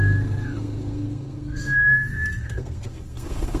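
Pigeons cooing, with two long steady high whistle notes, the first sliding down at its end and the second about a second later.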